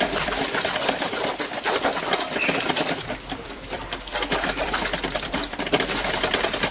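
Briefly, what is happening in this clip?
Wooden spatula stirring and scraping a thick mix of mawa and melted jaggery around a nonstick pan, the mixture bubbling as it cooks, with a steady run of small irregular scrapes.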